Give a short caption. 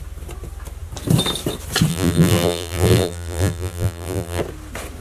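Cats scrabbling on a cardboard box.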